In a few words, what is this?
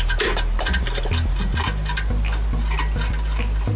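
clicks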